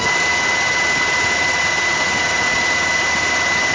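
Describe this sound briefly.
Helicopter noise heard from on board.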